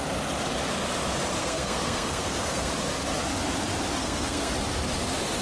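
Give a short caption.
Turner Falls waterfall pouring into its plunge pool.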